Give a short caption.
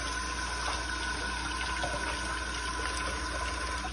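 Kitchen tap running and water splashing over a bunch of kale held under it into a stainless steel sink, with a faint steady whistle in the flow.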